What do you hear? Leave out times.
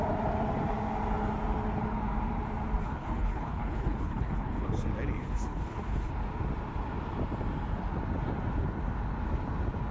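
Road noise inside a car cruising at highway speed: a steady rumble of tyres and engine.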